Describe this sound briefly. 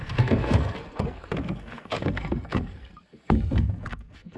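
Wind and water noise at a stand-up paddleboard's nose.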